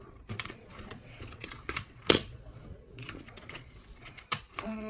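Hard plastic toy vehicles and figures clicking and clattering as they are handled and pressed together, with one sharp click louder than the rest about two seconds in. A brief pitched sound comes near the end.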